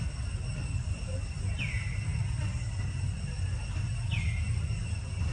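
Outdoor ambience: a steady low rumble with a thin steady high-pitched hum over it, and short chirps that fall in pitch, one at the start and two more about two and a half seconds apart.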